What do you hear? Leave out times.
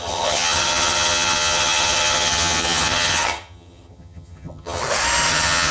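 Small cordless drill boring 3 mm holes through a wooden panel.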